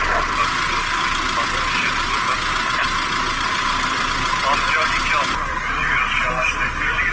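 Indistinct voices of onlookers talking over outdoor street noise, the sound thin and tinny. A single click about three seconds in, and the background changes abruptly about five and a half seconds in.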